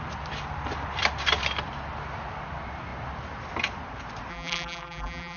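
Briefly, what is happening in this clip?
Sharp metal clicks and knocks from a small floor jack and steel jack stands being worked and set.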